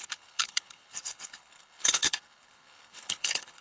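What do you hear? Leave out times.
Metal measuring tools (an aluminium speed square, a steel rule and square, a tape measure) being picked up, set down and slid on a laminated board: scattered, irregular light clinks and taps.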